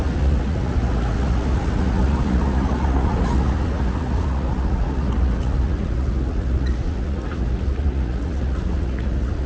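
Steady city traffic noise, a continuous rumble of cars and engines on a busy multi-lane street.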